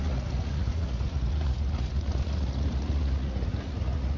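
Motorcycle engines running as several bikes, including a three-wheeled touring trike, ride slowly past; a steady, loud, low rumble.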